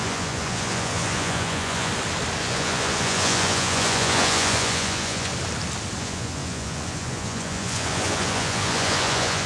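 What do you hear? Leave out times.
Small sea waves washing onto the shore.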